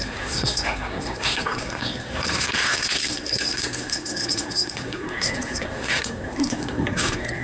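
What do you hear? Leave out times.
Rustling and small clicks from cats playing with a feather wand toy, with a few sharp knocks.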